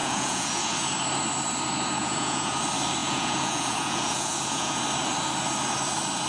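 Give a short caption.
Boeing CH-47 Chinook helicopter's turbine engines running steadily on the ground during startup: a constant loud roar with a steady high-pitched turbine whine.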